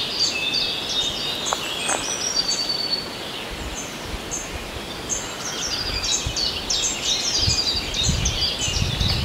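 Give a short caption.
Several songbirds singing at once in a spring woodland, a dense overlapping chorus of quick, high, chirping phrases.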